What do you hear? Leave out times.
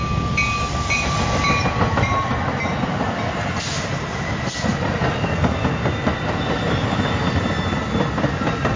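Metra Electric Highliner electric multiple-unit commuter train approaching: several whining tones and wheel noise on the rails grow louder as it nears.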